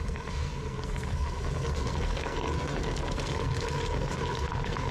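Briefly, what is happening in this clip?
Pot of bamboo shoots cooking in coconut milk, bubbling and sizzling steadily at the boil, with many small crackles.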